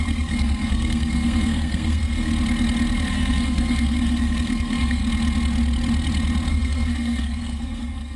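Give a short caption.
Light aircraft's piston engine and propeller running steadily as the plane taxis.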